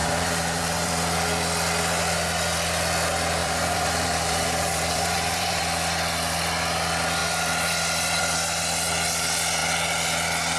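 Engine of a Patriot self-propelled crop sprayer running steadily with an even low hum as the machine drives slowly past at working speed.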